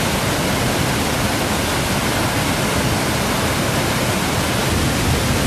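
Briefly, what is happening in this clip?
A broad waterfall pouring steadily into its plunge pool.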